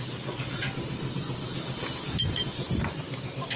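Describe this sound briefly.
Scattered metal clinks and knocks of steel drum-brake parts being handled as the brake shoes and their S-cam rollers are taken off.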